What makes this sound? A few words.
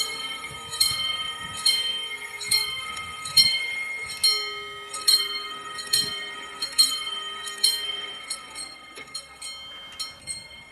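level crossing bells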